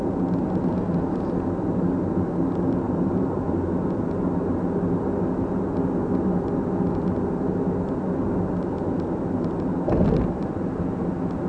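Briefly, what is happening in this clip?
Steady engine and tyre hum of a car driving, heard from inside the cabin.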